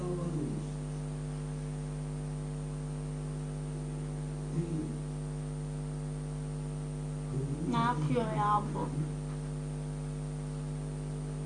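Steady electrical hum with many overtones, unchanging throughout. A short voice-like pitched sound rises and falls about seven and a half seconds in.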